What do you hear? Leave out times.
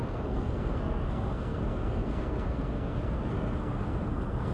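Wind buffeting the camera microphone over the rush of water past a moving boat.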